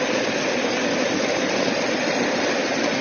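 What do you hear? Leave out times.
Sawmill machinery running steadily, a continuous mechanical hum with a few held tones and no breaks.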